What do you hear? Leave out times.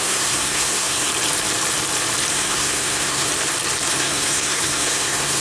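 Rabbit meat with onions braising in a pan.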